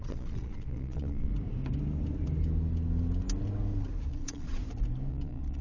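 Toyota Matrix's engine heard from inside the cabin while driving, its pitch rising and falling as it speeds up and eases off, with a few sharp clicks and knocks.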